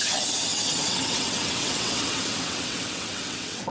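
Kitchen faucet running water into a drinking glass: a steady rush that starts suddenly, grows gradually softer, and cuts off just before the end as the tap is shut.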